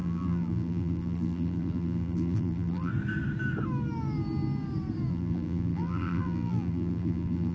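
Steady low rumble of a Boeing 777-300ER's cabin in flight, with a baby crying out several times over it; the longest cry, about two and a half seconds in, trails down in pitch.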